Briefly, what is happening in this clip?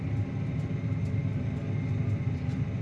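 Claas Axion 850 tractor's six-cylinder diesel engine running steadily under load while pulling a reversible plough through the soil, a constant deep rumble.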